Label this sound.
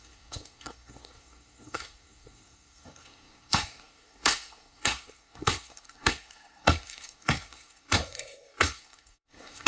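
hand tool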